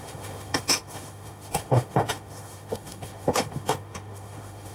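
Spoon knocking against a ceramic mixing bowl while stirring thick batter with diced apple: a few short, sharp clicks, the loudest about two seconds in, over a faint steady low hum.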